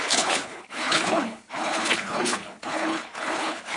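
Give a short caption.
Hand-held immersion blender puréeing a large pot of cooked tomatoes: the motor runs with a steady hum over wet churning and sloshing of the sauce. It cuts out briefly a few times.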